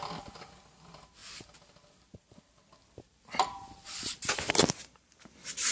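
Handling noises at a milling machine: scattered small clicks and scrapes, then louder rustling scrapes. About three and a half seconds in there is a short metallic clink with a brief ring.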